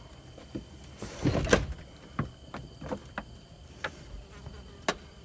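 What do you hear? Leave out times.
A pig's hooves knocking and clicking on a wooden deck and a metal sliding-door track as she steps slowly through the doorway.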